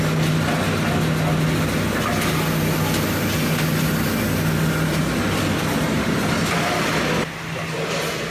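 Automatic pouch packing machine running with a steady hum, with short hisses from its air-driven parts and a longer, louder hiss about six and a half seconds in. Near the end the noise drops to a quieter hum.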